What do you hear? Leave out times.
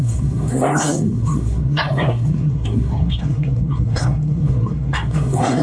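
A machine running with a steady low hum.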